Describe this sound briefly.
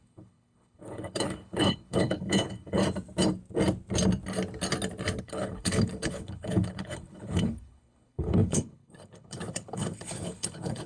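The adjusting nut of a restored 90-year-old Walworth Stillson pipe wrench, spun by hand to run the hook jaw in and out, giving fast runs of metal clicks and rattles.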